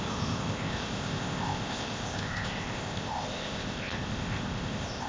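Forest ambience with short falling animal chirps repeating every second or two, some higher and thinner, and a single sharp click about three and a half seconds in.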